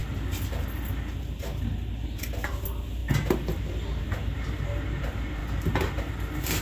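A kitchen knife cutting onions on a plastic cutting board: a few scattered knocks of the blade on the board with faint handling sounds between, the sharpest knock near the end.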